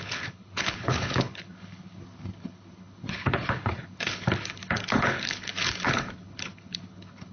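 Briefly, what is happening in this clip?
Filled plastic zip-lock bags crinkling as they are handled and shifted about, in irregular bursts with quieter stretches between, over a faint steady low hum.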